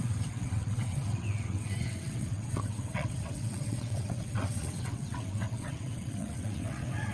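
Dogs digging into loose soil and rubble: short scrapes and clicks of paws and muzzles on dirt and stone, mostly from about two and a half to five and a half seconds in, over a steady low rumble and a high hiss.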